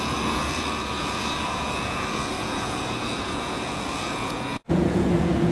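An aircraft passing overhead: a steady engine drone with a high whine that slowly falls in pitch. About four and a half seconds in it breaks off abruptly, and a louder, lower rumble with a deep hum takes over.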